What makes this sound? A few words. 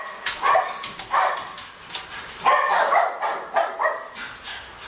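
dog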